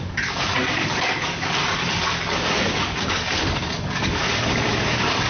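Packing paper rustling and crinkling in quick, irregular bursts as items are dug out of a cardboard box and unwrapped.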